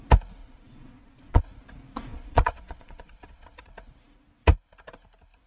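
Typing on a computer keyboard: scattered, uneven keystroke clicks, a few louder than the rest.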